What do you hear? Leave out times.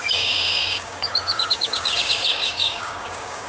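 Birds calling in near quiet.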